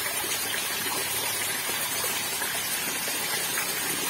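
Small, shallow stream trickling steadily over stones, faint and even, with a brief soft knock near the end.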